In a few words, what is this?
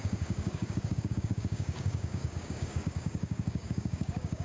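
engine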